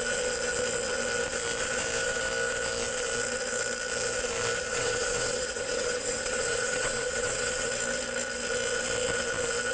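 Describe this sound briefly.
Steel tari blade being ground against a spinning motor-driven abrasive disc, throwing sparks: a steady grinding hiss over the disc's running whine.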